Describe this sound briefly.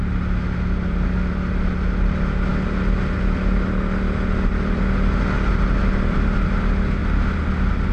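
Motorcycle engine running at a steady cruise with a constant engine note. Wind rushes over the microphone throughout.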